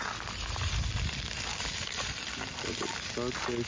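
Sausages sizzling in a frying pan on a portable gas stove, with light clicks as chopsticks turn them against the pan.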